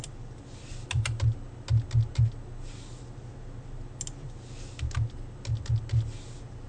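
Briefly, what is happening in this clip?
Computer keyboard keys tapped in short quick runs of a few strokes, typing numbers into form fields.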